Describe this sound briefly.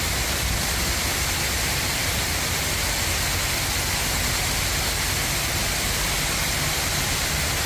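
A steady rushing noise with a ragged low rumble underneath, unchanging throughout.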